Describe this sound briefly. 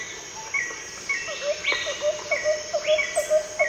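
Tropical forest ambience of many birds calling over a steady high insect drone: sharp downward-swept calls, quick runs of chirps and a fast pulsing trill.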